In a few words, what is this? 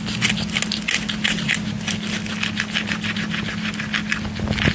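guinea pig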